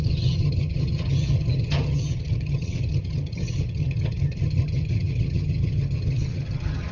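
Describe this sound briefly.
Ford XB Falcon ute's engine running with a steady low rumble as the car is moved slowly.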